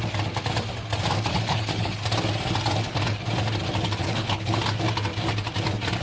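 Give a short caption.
Supercharged 502 big-block V8 with a 6-71 blower and twin Demon 775 carburetors, idling.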